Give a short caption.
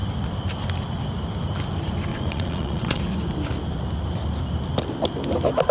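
Small wood fire crackling with scattered light pops over a steady low rumble.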